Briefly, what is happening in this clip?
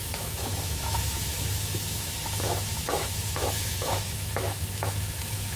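Chopped onion frying in hot oil in a pot: a steady sizzle that starts suddenly as the onion goes in, with scattered light clicks and taps as more onion is pushed off a cutting board with a wooden spoon.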